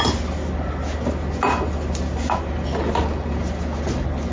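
A few light clinks and knocks of a mixing bowl and spatula as flour is tipped and scraped from one bowl into a stainless steel mixing bowl. The sharpest knock comes about one and a half seconds in, over a low steady hum.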